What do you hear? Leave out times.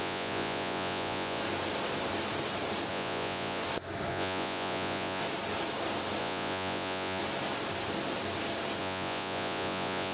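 Motorboat under way at speed.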